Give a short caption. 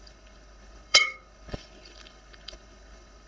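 Glitter slime squeezed out of a plastic piping bag: soft sticky crackling and bag crinkling in a few short spells.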